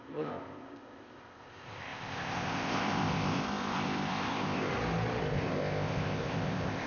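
Ferrari 599's V12 engine driving up close in city traffic. Its steady engine note grows louder from about one and a half seconds in, then holds loud, over a background of traffic noise.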